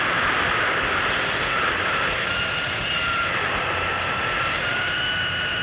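Hot air rework station blowing steadily, a hiss with a faint whine that comes in about two seconds in, as it reheats the solder under a small FPC connector.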